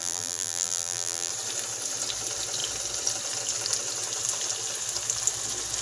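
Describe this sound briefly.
Seasoned tilapia fillets frying in oil in a pan: a steady sizzle with many small pops and crackles.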